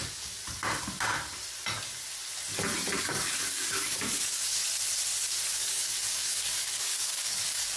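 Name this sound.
frying pan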